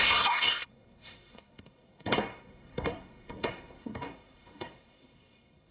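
Glass shattering in one short loud crash, followed by a string of separate clinks and knocks, each ringing out briefly, about every half second and fading away.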